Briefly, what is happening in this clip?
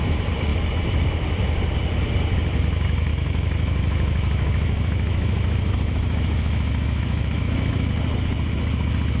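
Harley-Davidson V-twin engine running steadily while the motorcycle is ridden along the road.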